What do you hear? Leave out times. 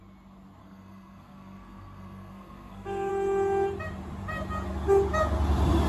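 Passenger diesel multiple unit sounding its horn as it approaches.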